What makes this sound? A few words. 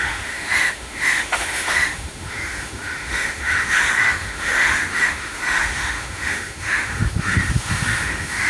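crow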